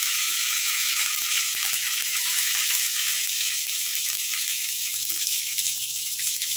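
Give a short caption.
Hot oil in a wok crackling and popping around mustard seeds and dal.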